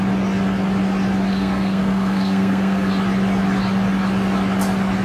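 A steady low hum with a faint background hiss, and a few faint marker strokes on a whiteboard; a short tick near the end.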